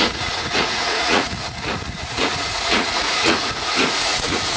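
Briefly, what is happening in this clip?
BR Standard Class 9F steam locomotive hissing steam.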